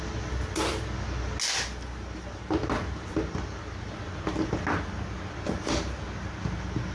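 Cardboard tablet box being unboxed by hand: the outer sleeve slid off and the lid lifted, giving a series of sharp cardboard knocks and taps against the table, with a short scrape near one and a half seconds in as the loudest.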